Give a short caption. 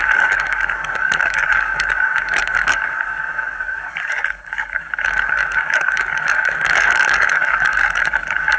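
Mountain bike rolling along a bumpy dirt trail, heard through a camera mounted on the bike or rider: a steady buzzing hum with frequent knocks and rattles as the bike goes over bumps.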